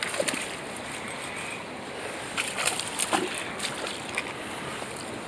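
Steady rush of flowing river water, with scattered short clicks and light splashes as a hooked trout is reeled in on an ultralight spinning rod.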